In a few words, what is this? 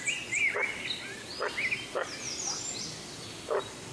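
frog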